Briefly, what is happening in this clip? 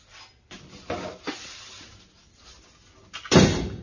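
A sharp clunk.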